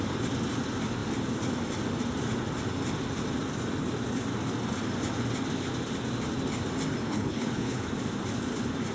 Remix Cement, Thames and Medway Canal, Gravesend, UK - Cement Works at Night
Remix Cement works ticking over, accompanied by some frogs and other wildlife, and a couple of trains.
South East England, England, United Kingdom